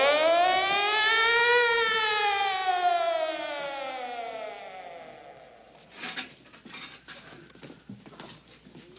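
Motor-driven siren winding up in pitch for about two seconds, then slowly winding down and fading over the next four, signalling that the contestants' rest break is over. Scattered knocks and clatter follow.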